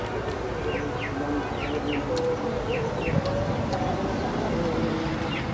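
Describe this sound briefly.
Chickens clucking nearby.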